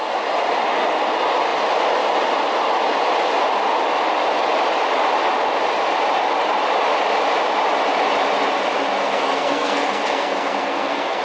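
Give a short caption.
SNCF BB 17000 electric locomotive and its VB2N double-deck coaches running past.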